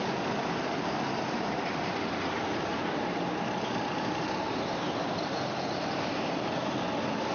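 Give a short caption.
Several go-kart engines running hard at high revs, a continuous din with a high whine that wavers in pitch as the karts lap the track. The sound fills an enclosed hall.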